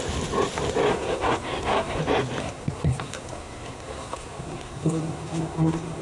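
A flying insect buzzing steadily for about two seconds, passing close, with a quick run of short rhythmic scuffles before it, a sharp snap about two and a half seconds in, and a few clicks near the end as black bear cubs move through the undergrowth.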